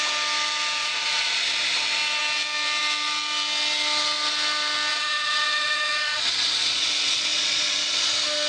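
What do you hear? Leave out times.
CNC router spindle whining steadily as its cutter carves a relief pattern into a wooden board, over a rasping cutting noise.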